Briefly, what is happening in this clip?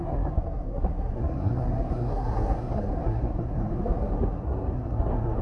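Keeway RKS 150's single-cylinder engine running at a steady cruising pace while riding, with wind rushing over the microphone.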